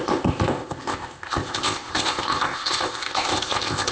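A cardboard advent calendar door being opened and a dog-treat packet handled in its plastic inlay: an irregular run of small clicks and crackles.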